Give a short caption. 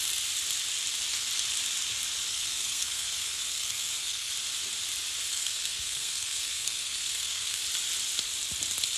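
Raw chicken pieces sizzling in a frying pan with no oil added, cooking in their own fat.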